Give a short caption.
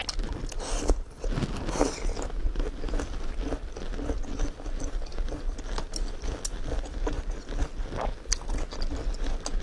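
Close-miked eating of spicy hot pot: chewing and biting on potato slices and noodles, with many short sharp clicks, over a steady low hum.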